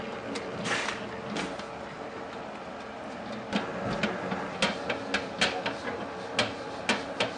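Commercial dough mixer running, its dough hook kneading dough in a stainless steel bowl: a steady motor hum with sharp knocks, few at first and then coming one to three a second from about halfway in.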